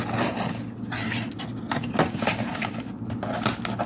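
Cardboard trading-card blaster box handled and opened, its paperboard scraping and rustling as the white inner box is slid out. There are two sharp clicks, one about halfway through and a louder one near the end.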